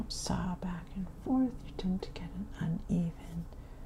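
A woman's soft-spoken voice, talking quietly in short phrases.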